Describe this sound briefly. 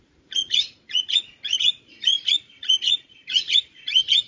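Javan myna singing.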